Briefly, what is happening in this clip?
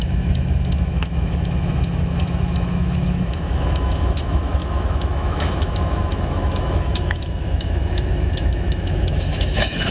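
Diesel freight locomotives rolling past, their engines giving a heavy, steady rumble, with frequent sharp clicks and clanks from the wheels and running gear.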